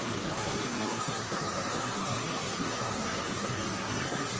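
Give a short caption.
Steady rush of water flowing in a stone-walled channel, with a faint steady high tone running through it.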